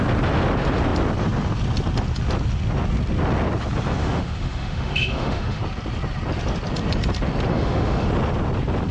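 Loud, steady wind noise on the microphone of a rider on an electric dirt bike, with scattered clicks and knocks from the bike over the rough dirt and gravel trail. A short squeak about five seconds in.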